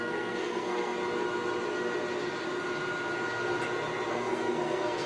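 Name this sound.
elevator motor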